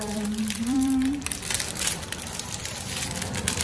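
Small plastic bags of diamond-painting drills crinkling and rustling as they are handled and opened, in irregular crackles. A short hummed voice tone, stepping up in pitch, comes at the start.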